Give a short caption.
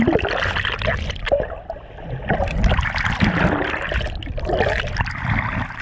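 Muffled underwater sound through an action camera's waterproof housing: water rushing and bubbling as the swimmer holding it moves, with scattered clicks and knocks.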